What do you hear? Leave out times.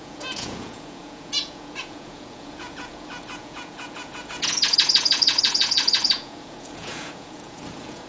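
Zebra finches calling.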